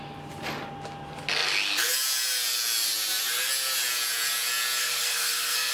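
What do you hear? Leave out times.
Power grinding on steel.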